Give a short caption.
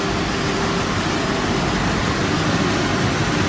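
Wood veneer printing line running: a steady machine hum and whir from the rollers and drives.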